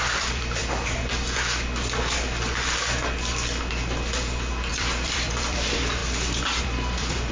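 Shrink-wrap and a trading card box being torn open and foil card packs handled and stacked: irregular crinkling and rustling, over a steady low electrical hum.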